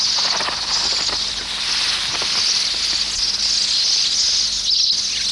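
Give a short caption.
Dense, continuous high-pitched chattering of a red-billed quelea breeding colony.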